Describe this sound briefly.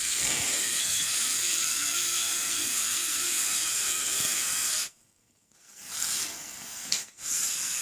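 Electric motors and plastic gearing of a motorised Lego Technic 42009 mobile crane running with a steady whirring hiss.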